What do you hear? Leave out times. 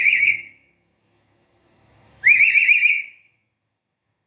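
Black-capped lory calling.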